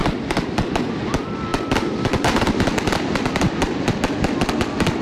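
Fireworks display: a dense, continuous run of sharp bangs and crackles from shells bursting overhead, several every second.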